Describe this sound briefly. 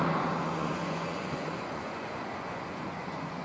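A road vehicle passing by.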